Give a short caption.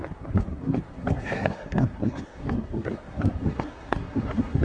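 Running footsteps: a quick, uneven run of thuds close to a recorder carried by a runner.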